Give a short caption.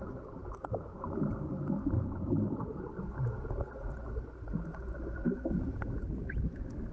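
Muffled rushing and sloshing of water picked up by a camera held underwater, with faint scattered clicks over it.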